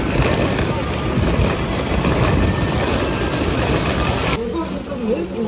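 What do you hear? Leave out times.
Hard-shell rolling suitcase being pulled.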